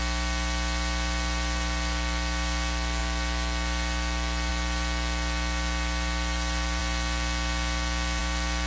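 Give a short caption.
Steady electrical mains hum with a buzzy edge and a hiss over it.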